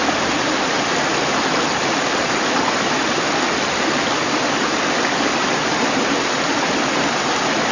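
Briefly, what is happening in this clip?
Running water of a stream, a steady rushing sound.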